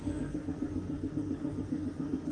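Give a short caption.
Streetcar running with a steady, rapidly pulsing hum over a low rumble, heard from aboard the car.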